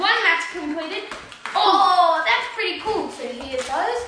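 Children's voices, talking quickly and excitedly, with a few sharp clicks and crackles mixed in.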